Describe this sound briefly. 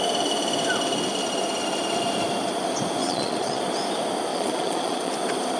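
Dawn ambience: a steady, high-pitched insect chorus holding several constant tones, over a broad, even background hum.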